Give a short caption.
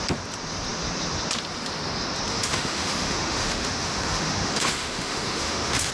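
Steady rushing of a small stream, with a few sharp, irregular knocks of hand-tool work on wood and stakes.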